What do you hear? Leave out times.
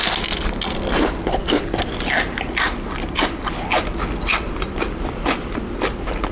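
Close-miked bites into a crispy breaded, deep-fried shrimp donut.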